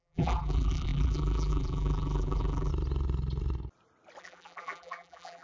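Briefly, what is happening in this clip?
Short clips of animal sounds cut one after another, with a dog barking and growling among them.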